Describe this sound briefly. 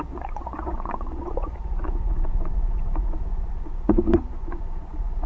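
A boat's motor running, picked up underwater by the camera.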